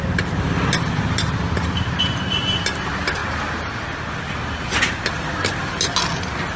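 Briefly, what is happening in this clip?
Steel ladle clinking and scraping against an aluminium kadhai as instant noodles are stirred and tossed, in irregular sharp knocks, over a steady low rumble.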